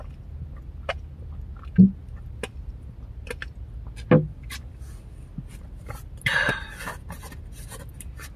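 Drinking from a plastic gallon jug: two loud gulping swallows about two and a half seconds apart, small clicks and taps of the jug and its cap being handled, and a short breath out about six and a half seconds in.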